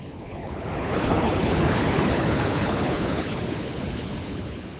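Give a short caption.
Ocean waves breaking on a beach and washing up the shore in repeated swells.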